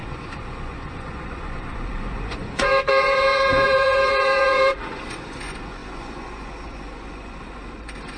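Steady road noise from a moving vehicle, broken about two and a half seconds in by a sharp collision impact between two cars. A car horn sounds right after the impact for about two seconds and cuts off suddenly.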